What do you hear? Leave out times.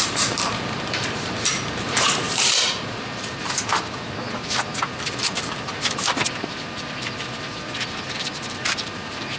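A marking tool scratching across a steel plate as curved layout lines are drawn freehand.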